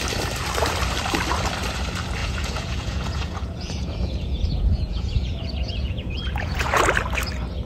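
Shallow flood-irrigation water splashing and trickling, with a sharper splash about six and a half seconds in. Small birds chirp briefly in the middle.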